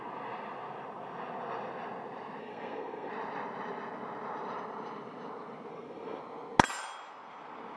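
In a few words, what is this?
pistol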